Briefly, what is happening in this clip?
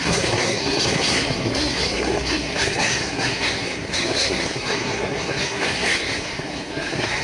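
Container flat wagons of a JR Freight train rolling past, wheels clattering over the rail joints in a continuous run of knocks.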